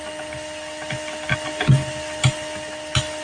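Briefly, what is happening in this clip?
Steady electrical hum made of several pitched tones, with scattered soft clicks and knocks at irregular intervals.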